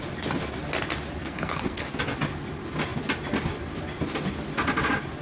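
Footsteps on a wooden hallway floor: irregular soft knocks and taps, with a short creak about four and a half seconds in, over a low steady room hum.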